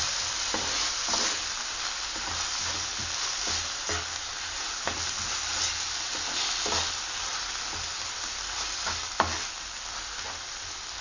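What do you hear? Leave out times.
Sliced vegetables and sauces sizzling over a high flame in a nonstick frying pan, stirred with a wooden spatula.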